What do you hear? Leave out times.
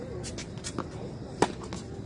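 Tennis ball struck by rackets in a long, unbroken baseline rally.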